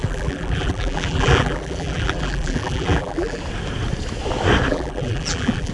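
Kayak paddles splashing into river water in strokes about every second and a half, over a steady rush of moving water. Wind buffets the microphone with a low rumble.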